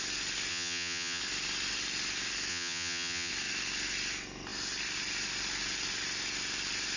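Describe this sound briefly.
YAG laser welding machine running: a steady hiss over a low hum.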